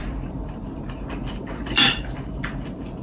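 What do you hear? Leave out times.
A white ceramic Chinese spoon (renge) scooping fried rice off a ceramic plate.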